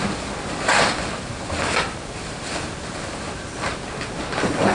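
Thin plastic bag rustling and crinkling as it is handled, in a few short bursts.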